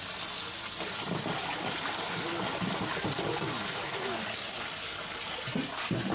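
Water running steadily from a tap, with some low voices mixed in. It cuts off suddenly at the end.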